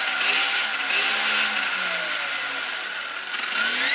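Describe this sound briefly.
Axial Exo Terra buggy's Tekin Pro4 4000kV brushless motor and drivetrain whining under throttle.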